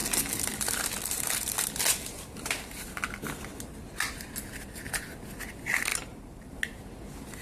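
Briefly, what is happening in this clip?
Handling noise from taking the carbon brush and its spring out of a cordless angle grinder and laying them on a wooden bench.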